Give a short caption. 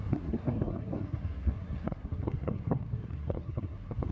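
A 1991 Ford LT9000 mixer truck's Cummins 10-litre inline-six diesel engine running, with wind buffeting the microphone.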